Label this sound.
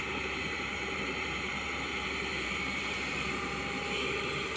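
excavator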